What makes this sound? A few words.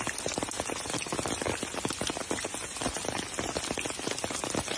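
rain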